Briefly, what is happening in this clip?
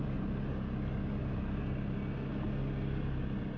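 ATV engine running steadily as the quad is ridden over rough grassy ground.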